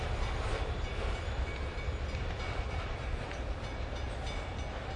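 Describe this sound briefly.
A freight train's cars rolling past close by, a steady noise of steel wheels on the rails.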